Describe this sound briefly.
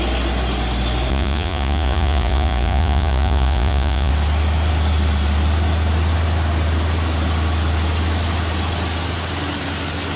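Heavy trucks' diesel engines running at low speed as they crawl round a tight bend: a steady low drone.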